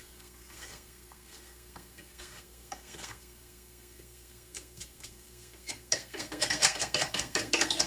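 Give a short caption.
A jackknife shaving the bark off a fresh hardwood stick.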